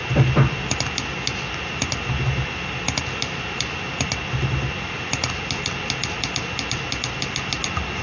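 Computer mouse and keyboard clicking, faint, over a faint steady high whine. There are scattered sharp clicks, then a quick, even run of about a dozen clicks in the second half.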